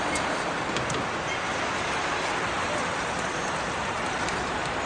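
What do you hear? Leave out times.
Steady city street background noise, an even hiss like distant traffic.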